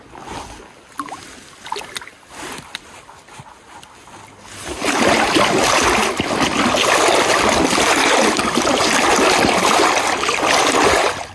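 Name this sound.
water splashing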